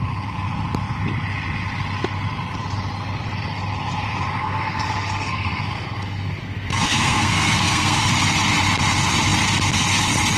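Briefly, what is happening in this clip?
Bizon Z056 combine harvester running steadily while cutting oats.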